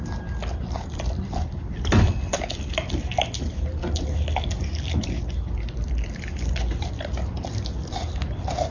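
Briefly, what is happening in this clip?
American bulldog licking and chewing a chunk of raw meat.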